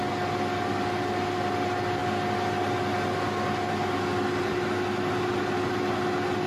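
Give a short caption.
Tefal Easy Fry & Grill Precision air fryer running, its convection fan giving a steady whir with a steady hum.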